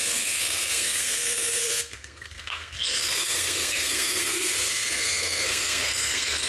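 Aerosol can of brake cleaner spraying in two long, steady hisses with a pause of about a second between them, cleaning old RTV sealant residue off the oil pan mating surface.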